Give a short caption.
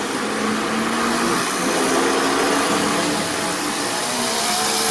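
Toyan FS-S100 single-cylinder four-stroke overhead-cam nitro engine in an RC crawler, running and revving up and down, its pitch rising and falling as the car drives; the engine is still cold.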